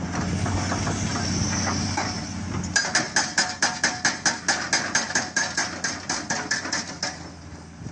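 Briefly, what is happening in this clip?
Montabert hydraulic breaker on an excavator hammering rock.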